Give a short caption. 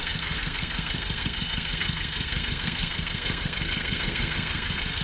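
Engine of a sugarcane crusher running steadily with a rapid, even beat.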